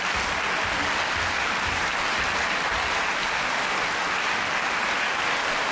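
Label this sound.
applause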